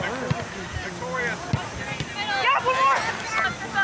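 A soccer ball kicked once, a single sharp thud a little under two seconds in, amid distant shouting from players and sideline.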